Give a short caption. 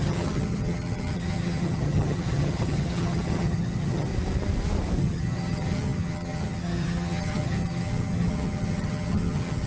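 Cheerson CX-20 quadcopter's motors and propellers running steadily as it holds a hover in strong wind, the pitch wavering slightly as the motors correct, with wind buffeting the onboard microphone.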